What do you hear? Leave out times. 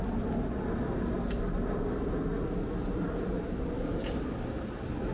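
Steady hum of distant city traffic, a low even rumble with a few faint clicks.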